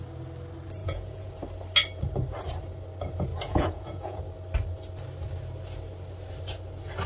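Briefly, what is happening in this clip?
Minced meat, onion and carrot sizzling in a frying pan while being stirred.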